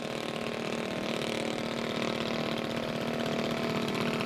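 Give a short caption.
Mini bike engines running hard.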